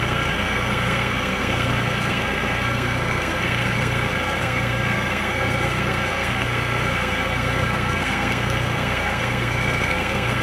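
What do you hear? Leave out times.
Machinery running steadily.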